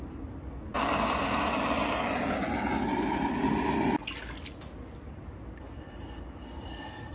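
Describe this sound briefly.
Electric pottery wheel running with a steady low hum.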